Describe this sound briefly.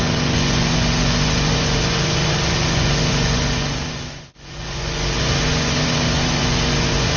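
Steady hiss with a low hum.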